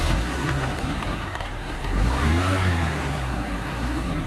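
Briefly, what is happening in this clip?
Car engine revving.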